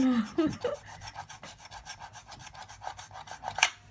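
A coin scratching the coating off a paper scratch-off lottery ticket in quick, even, repeated strokes, with one sharp click near the end.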